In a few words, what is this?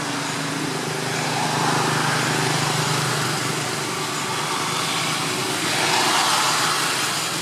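vehicle engine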